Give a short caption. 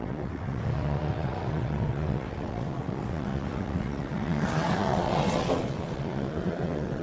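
Road traffic on a town street: car engines humming and tyre noise.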